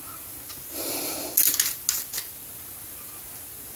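Small hobby tools being handled on a cutting mat: a brief soft rustle about a second in, then one loud sharp click and a few lighter clicks over the next second.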